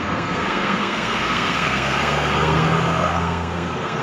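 Hino diesel coach engine running as the bus moves off past at close range, over a steady hiss of rain. The engine sound swells to its loudest about two and a half seconds in and falls away about a second later.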